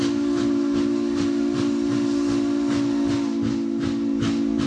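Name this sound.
steam locomotive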